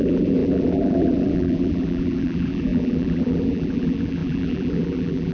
metal wire fence in Nida Lithuania
Lithuania